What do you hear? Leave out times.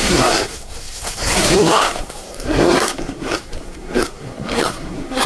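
Refrozen ice chunks coated in matcha powder being bitten and chewed close to a clip-on microphone: many crisp crunches in quick succession.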